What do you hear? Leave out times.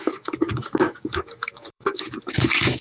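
Plastic wrapping on a trading-card box and pack being torn off and crumpled by hand.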